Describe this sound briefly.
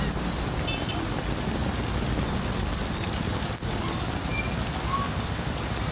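Heavy rain pouring steadily, a dense even hiss with a low rumble underneath.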